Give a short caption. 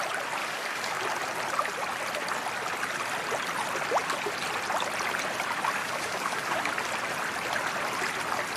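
Steady splashing of a sheet of water pouring from a spillway into a koi pond.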